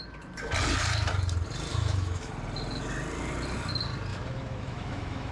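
Motorcycle engine starting about half a second in, loudest at the moment it catches, then running steadily.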